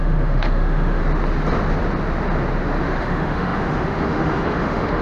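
Steady low hum of the Ogasawara Maru passenger ferry under way, with wind and the rush of sea water along the hull.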